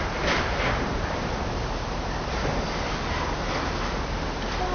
a delivery arrived at the scrapyard. recorded behind an aluminum fence that rattles in the wind. metal junk being moved towards one place and then lifted onto a scrap pile. dried bushes rustling. a busy railroad crossing to the left. (roland r-07)
24 October 2018, ~12:00